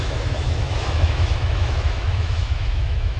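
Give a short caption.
Boeing 737-900ER's CFM56-7B jet engines at takeoff power during the takeoff roll: a loud, steady roar with a deep rumble. The roar slowly fades as the aircraft moves away down the runway.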